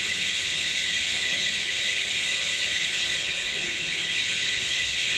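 Steady, even hiss, strongest in the upper range, with a thin steady high tone under it, from the played prank clip's soundtrack.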